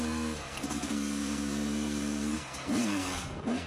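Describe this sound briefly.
Yamaha YZ250X two-stroke single-cylinder dirt bike engine running at low revs under load on a trail, lugging.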